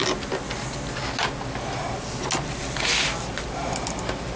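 A handful of sharp, irregularly spaced clicks of computer keys, with a brief soft rustle a little past halfway, over a low steady room hum.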